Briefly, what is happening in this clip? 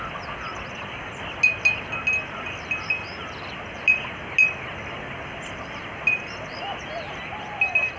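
A stone tied on a string knocking against a hanging glass beer bottle as the wind swings it: about a dozen short glassy clinks at irregular intervals, each ringing briefly at one high pitch.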